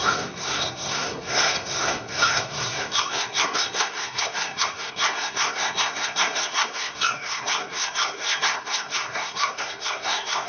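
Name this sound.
hacksaw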